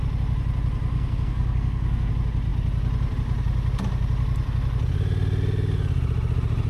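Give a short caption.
Honda Transalp 750's parallel-twin engine running under way, recorded on the motorcycle itself.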